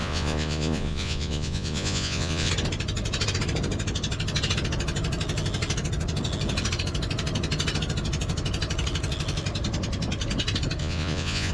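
Rapid, steady mechanical clicking over the low drone of a boat engine.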